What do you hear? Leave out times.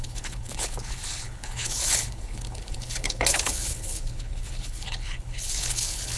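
Rustling and crinkling of coffee-dyed paper and stencils being handled, peeled apart and set down, in irregular bursts with a few light clicks, over a steady low hum.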